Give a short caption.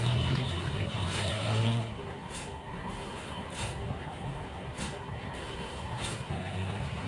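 Sawmill running as it cuts a large trembesi (rain tree) log. Its low motor note rises and falls with the load, over a steady hiss and a run of sharp ticks.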